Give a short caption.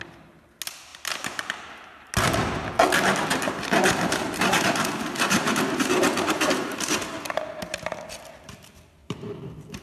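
A knife sawing through the plastic of a water bottle, with rapid scraping strokes in three long spells and short pauses between.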